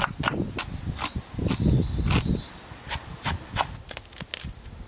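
Kitchen knife chopping onion and then coriander leaves on a wooden cutting board: a steady run of quick, sharp strikes, about four a second, with a duller patch of handling noise in the middle.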